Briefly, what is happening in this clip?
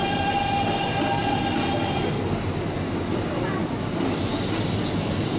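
Keikyu 1000 series electric train running.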